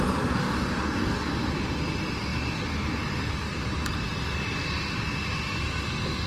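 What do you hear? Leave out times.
Airbus A320's jet engines running at low taxi power as the airliner taxis past.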